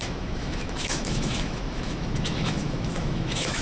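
A deck of playing cards shuffled by hand: a few faint, soft clicks of cards slipping against each other, about one a second.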